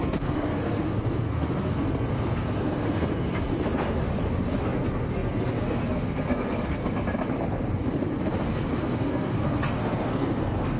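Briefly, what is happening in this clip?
Freight train wagons, box vans and container flat wagons, rolling past close by in a steady, loud rumble, with wheels clicking and clattering over the rail joints.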